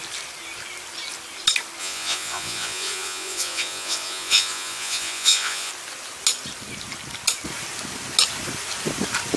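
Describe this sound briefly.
Metal spoon tossing raw beef larb in a glass bowl: wet squelching of the meat, blood and herbs.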